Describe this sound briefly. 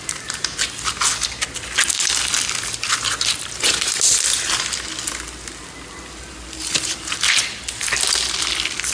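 Slime mixed with clay and small foam beads being squeezed, pressed and stretched by hand, giving irregular clicks and pops.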